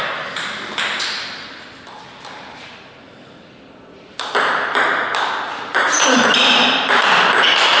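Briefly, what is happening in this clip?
Table tennis rallies: the plastic ball clicking sharply on the table and off the paddles in quick exchanges, in several rallies with short lulls between points.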